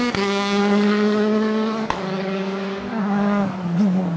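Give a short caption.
World Rally Car engines, among them a Ford Fiesta WRC and a Hyundai i20 WRC, running hard under acceleration.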